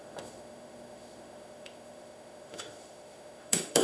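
A couple of faint clicks, then near the end a small hammer starts tapping a pin punch, two quick metallic taps, driving a pin partway into a Smith & Wesson M&P pistol frame to hold the sear housing block in place. A steady electrical hum runs underneath.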